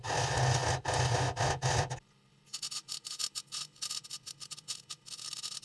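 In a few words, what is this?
welder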